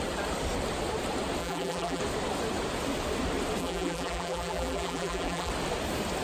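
Shallow, fast river flowing over rocks: a steady rush of water.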